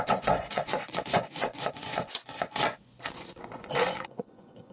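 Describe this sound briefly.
Kitchen handling sounds on a wooden cutting board.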